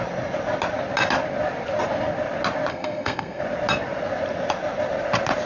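Metal ladle clinking against a foil tray and a metal loaf pan as tomato-meat sauce is scooped and spread, about a dozen sharp clinks at irregular intervals over a faint steady hum.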